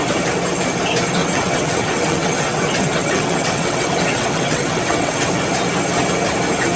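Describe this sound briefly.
Mini rice mill running under load as paddy is fed into its hopper and milled rice pours from the spout. It makes a loud, steady hum with a dense grainy rattle over it.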